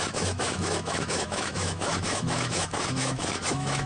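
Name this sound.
hand auger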